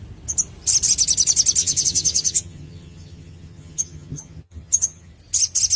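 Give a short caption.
Male olive-backed sunbird singing.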